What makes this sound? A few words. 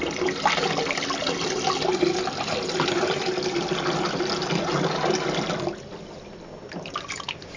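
running water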